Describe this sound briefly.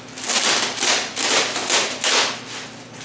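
Clear plastic bag over a new saw being grabbed and pulled, crinkling and rustling.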